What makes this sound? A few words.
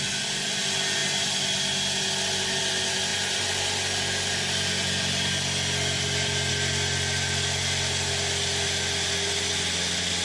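electric motor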